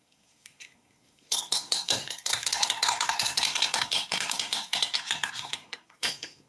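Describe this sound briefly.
An egg being beaten in a small glass bowl.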